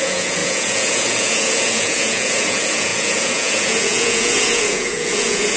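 Countertop blender running at speed, liquefying dried chiles (chile negro and ancho) in the broth they were cooked in. It starts abruptly and runs steadily, with a steady hum note coming in about three and a half seconds in.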